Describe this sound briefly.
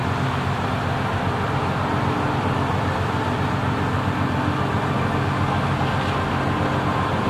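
Steady drone of a boat's engine running under way, a low even hum over a constant rush of wind and water.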